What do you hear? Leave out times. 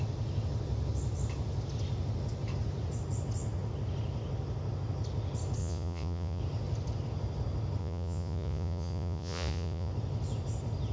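Container freight wagons rolling past on the rails with a steady low rumble.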